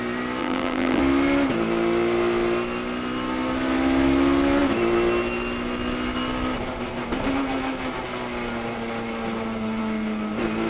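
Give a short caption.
BMW touring race car's engine heard from inside the cockpit, climbing in pitch and dropping back with each gear change.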